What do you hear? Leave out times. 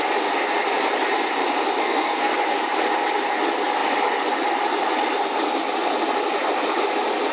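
Steady jet airliner cabin noise during descent: engine hum and rushing air heard from inside the cabin, with a few faint steady tones running through it.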